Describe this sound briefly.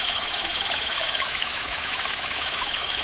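Small waterfall pouring down rocks and splashing into a shallow pool, a steady rush of water.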